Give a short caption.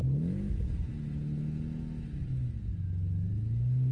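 BMW 850CSi's 5.6-litre V12 exhaust, heard at the tailpipes, blipped again and again: several sharp revs up and back down, some of them smaller.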